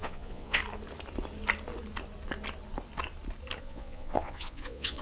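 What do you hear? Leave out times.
Close-miked eating of spicy fire-chicken instant noodles: chewing and slurping, with many quick wet mouth clicks and a few louder slurps spread through.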